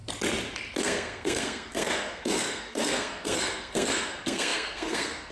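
Footsteps of shoes on a hardwood floor, about a dozen steps at roughly two a second, growing fainter as the walker moves away. Each step echoes briefly in the large, bare room.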